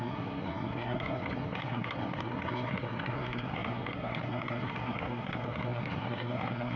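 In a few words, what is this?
model engine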